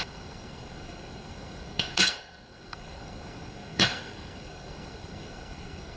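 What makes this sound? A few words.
shotgun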